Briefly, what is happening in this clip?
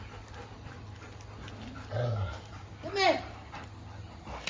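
Dogs giving short, excited barks while playing.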